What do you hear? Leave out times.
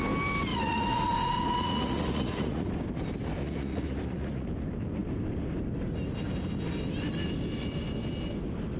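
Hellcat's supercharged 6.2-litre HEMI V8 under acceleration.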